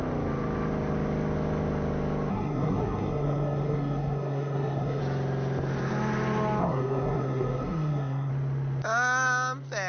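Car engine and exhaust running at a steady pitch, which drops about half a second in and briefly rises around six seconds in.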